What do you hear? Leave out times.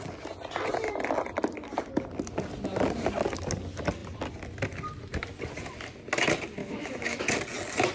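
Clear plastic toy packaging crinkling and crackling as it is handled and pulled open.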